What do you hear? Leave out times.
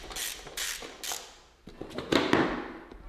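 Socket wrench ratchet clicking in several short runs as a dirt bike's seat bolt is backed out.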